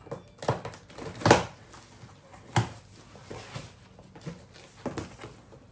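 Cardboard shipping boxes being handled and opened: a few sharp knocks and rustles of cardboard, the loudest about a second in.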